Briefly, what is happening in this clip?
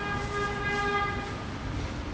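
Steady city street traffic rumble.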